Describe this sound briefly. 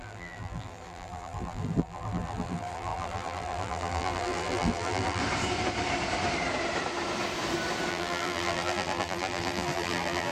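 Diesel-hauled freight train of covered steel-coil wagons passing close by: the locomotive's low rumble with some clicks comes in first.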